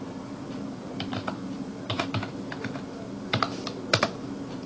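Computer keyboard typing: short clusters of a few sharp keystrokes, about one cluster a second, with pauses between, over a faint steady hum.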